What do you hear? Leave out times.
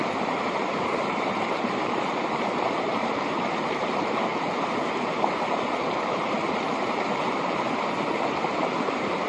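Shallow snowmelt mountain creek flowing over rocks: a steady sound of running water.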